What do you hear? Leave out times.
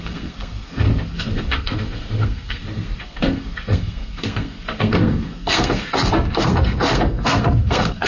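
Irregular knocks, clicks and clunks of hand tools and metal parts as someone works on a fitting bolted to the side wall of a van.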